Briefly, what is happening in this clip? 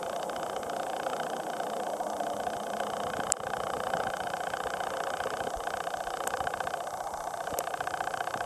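Steady, muffled rushing hum of water heard through a submerged camera.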